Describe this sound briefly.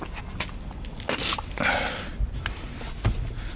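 Handling noises: a few separate knocks and clicks of hard plastic and tools being moved about.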